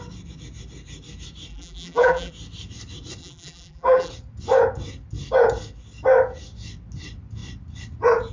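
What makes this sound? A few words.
hand rubbing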